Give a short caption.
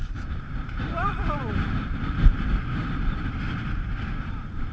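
Strong wind buffeting the microphone: a continuous low rumble with repeated sharp gusts.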